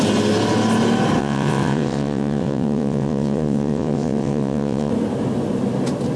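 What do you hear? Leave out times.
Car driving, with a steady low engine and road rumble heard from inside the cabin.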